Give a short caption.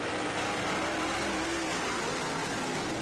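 A pack of dirt late model race cars running at racing speed, their V8 engines loud and continuous, the overlapping engine pitches wavering up and down as the cars work through the turns.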